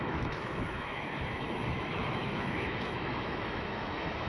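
Boeing 737-800's CFM56 turbofan engines at approach power as the airliner passes low just before touchdown: a steady, even jet noise with no change in pitch.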